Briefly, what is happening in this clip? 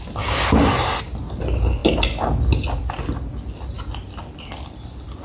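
Close-up chewing of a mouthful of rice and spicy mutton innards, eaten by hand: soft wet mouth clicks.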